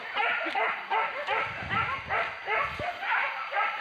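Hunting dogs barking in quick succession, about three short barks a second, many dropping in pitch, with a low rumbling noise in the middle.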